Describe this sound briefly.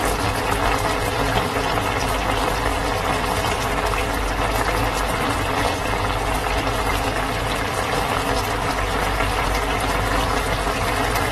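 Vegetable green curry sauce simmering in a frying pan, a steady soft bubbling.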